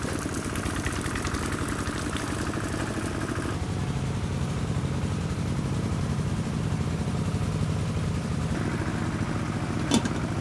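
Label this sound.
engine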